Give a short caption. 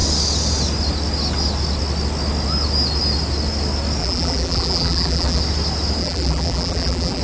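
Cicadas buzzing in a steady dense chorus.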